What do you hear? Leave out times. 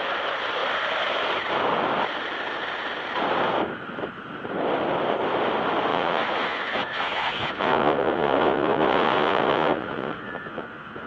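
Wind rushing over the microphone of a camera on a paraglider in flight.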